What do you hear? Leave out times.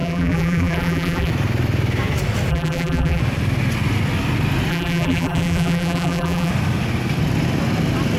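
Motorbike engines running as the bikes ride past on a street.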